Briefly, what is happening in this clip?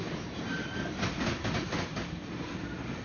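Covered hopper cars of a freight train rolling past: a steady rumble of steel wheels on rail, with rapid clicking as the wheels cross rail joints.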